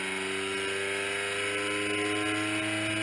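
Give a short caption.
Air-cooled flat-four engine of a 1955 VW Beetle run under full throttle on a chassis dynamometer, revving up with pitch climbing.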